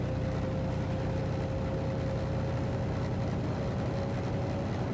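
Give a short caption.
Semi truck's diesel engine and tyre noise heard inside the cab while cruising on the highway, steady throughout, with a whine that climbs slowly in pitch as the truck gathers speed.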